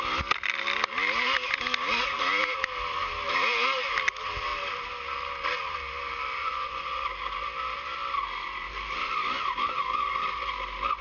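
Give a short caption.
Dirt bike engine running hard and revving up and down as the bike is ridden over a muddy off-road course, with wind rumble on the bike-mounted microphone.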